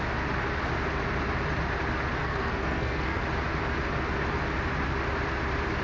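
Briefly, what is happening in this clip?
Steady, loud engine-like machine noise with a constant low hum, unchanging throughout.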